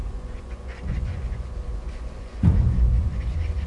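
Small stick scraping faintly on paper while two-part epoxy is stirred, with a dull thump against the table about two and a half seconds in.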